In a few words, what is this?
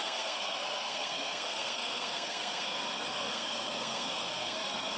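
safety valve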